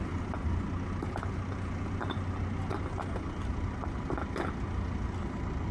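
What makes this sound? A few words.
backhoe loader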